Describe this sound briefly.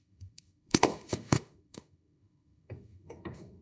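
Handling noise from the recording phone being set in place: a few faint ticks.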